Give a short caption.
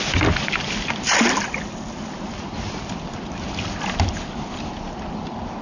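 Handling noise in a kayak on the water.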